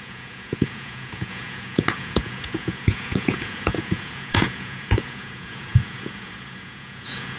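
Typing on a computer keyboard: two taps about half a second in, then an irregular run of keystrokes for about four seconds, the loudest near the middle, and a softer knock near the end.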